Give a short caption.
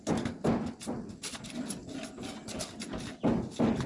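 Hand boring of a tube well.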